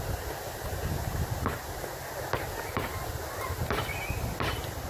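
A basketball bouncing on an outdoor hard court: six sharp bounces starting about one and a half seconds in, unevenly spaced as it is dribbled.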